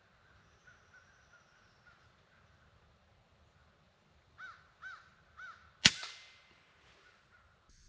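A single sharp crack of an FX Impact M3 PCP air rifle firing about two-thirds of the way in, the loudest sound, with a short fading tail. Just before it, a bird calls three times in short arched calls.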